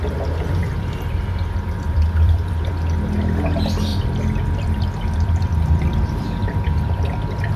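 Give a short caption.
Aquarium water running and trickling steadily, as from a filter's water return, over a low rumble, with a faint steady whine.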